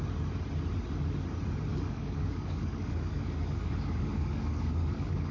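Heavy machine's engine running steadily with a low rumble, the sound of the crane lifting an excavator's upper structure onto its undercarriage.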